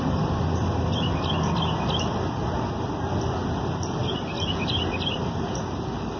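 Small birds chirping in short, quickly repeated high notes over steady low background noise.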